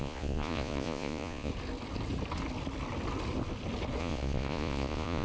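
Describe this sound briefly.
Mountain bike descending a downhill trail: wind rushing over the microphone, with tyre noise and frequent knocks and rattles from the bike over rough ground.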